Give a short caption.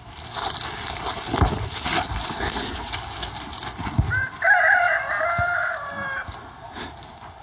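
Scuffling, hoof and paw steps on grass as a zebu bull calf and a Doberman play with a soccer ball.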